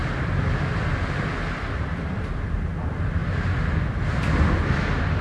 Strong Winds inside house 02
Another clip of strong winds outside while staying indoors. Recorded with my iPhone 11.
desert, interior, blow, sound, gusts, outdoor, cold, wind, house, storm, chilly, blowing, inside, winter, weather, windy, blizzard, strong, whistle, howling, rattle